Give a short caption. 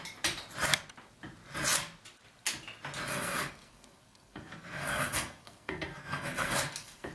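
Drawknife shaving a dry hard maple footrest blank held in a shaving horse.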